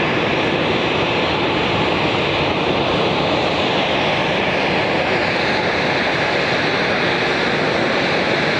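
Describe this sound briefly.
Twin rear-mounted Rolls-Royce AE 3007 turbofans of an Embraer Legacy business jet running at taxi power: a steady jet whine over a rushing noise.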